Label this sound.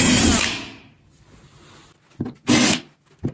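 power drill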